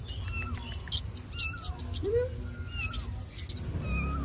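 Kitten mewing in a series of short, mostly falling cries, with frequent sharp clicks as it claws at a tree trunk.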